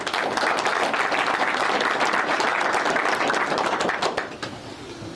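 Audience applauding, dense clapping that dies away about four seconds in.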